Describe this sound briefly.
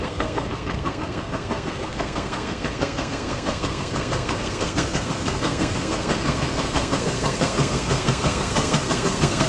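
Nickel Plate Road 765, a 2-8-4 Berkshire steam locomotive, working toward and past: its exhaust chuffs grow louder in a fast, even beat as it approaches.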